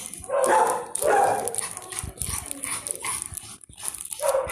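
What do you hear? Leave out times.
Dogs barking in a shelter kennel ward.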